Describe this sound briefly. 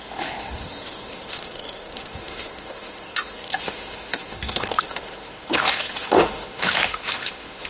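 Water sloshing against a kayak hull while fishing gear is handled on board.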